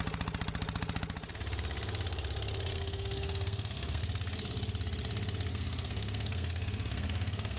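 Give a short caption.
An engine running steadily at an even speed.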